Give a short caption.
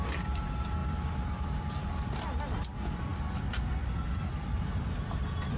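Steady low rumble of a Boeing 787-9's cabin air-conditioning before departure, with a few sharp clicks from handling the plastic seatback entertainment handset and faint passenger voices.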